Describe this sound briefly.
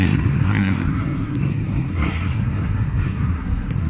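Off-road racing motorcycle engines, heard across several edited shots.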